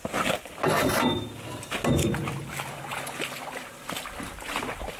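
Steel chain-link fence top rail being pushed through a bench-mounted hoop bender as it is bent into a hoop: a few sharp metal knocks in the first two seconds, then a steady scraping and creaking as the pipe slides and bends through the rollers.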